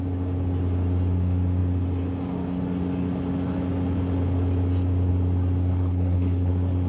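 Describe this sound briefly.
Cabin noise of a Dash 8-Q400 climbing after take-off: the steady drone of its Pratt & Whitney PW150A turboprops and six-bladed propellers, heard beside the propeller.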